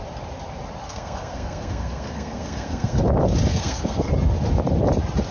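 Thunder rumbling during a storm over a steady low background noise. The rumble builds and breaks out loud and irregular a little past halfway.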